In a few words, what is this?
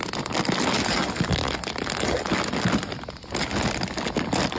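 plastic bag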